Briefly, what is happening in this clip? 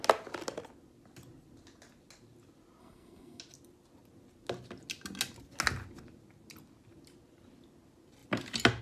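A person chewing food at close range, with scattered sharp clicks and taps from a fork against food and containers.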